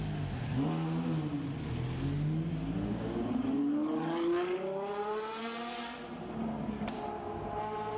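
Ferrari F12's V12 engine with a Novitec aftermarket exhaust, loud and revving as the car pulls away. There is a short blip about a second in, then the pitch climbs for about three seconds before dropping back to a lower, steadier note.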